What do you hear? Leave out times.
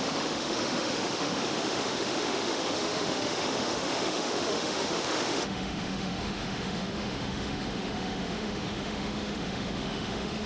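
High-performance powerboat running flat out at around 96 mph, heard from an onboard camera: a heavy rush of wind on the microphone with the engine's drone underneath. The sound changes abruptly a few times as the shots cut. In one stretch a steady low engine hum dips briefly in pitch.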